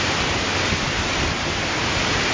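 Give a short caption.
Heavy rain falling steadily, a constant loud hiss.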